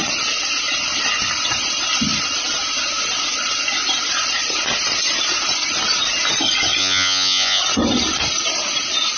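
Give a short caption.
Garlic and ginger paste sizzling in a little oil in a nonstick wok, with a steady hiss.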